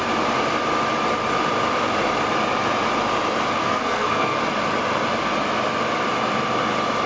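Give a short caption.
5XZD-15AC grain cleaner and grader running steadily under load, its fans and grading mechanism making a continuous mechanical noise.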